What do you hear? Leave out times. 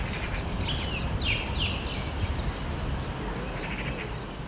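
Outdoor birdsong, a run of quick falling chirps and trills, over a steady low background rumble. It starts suddenly after a brief silence.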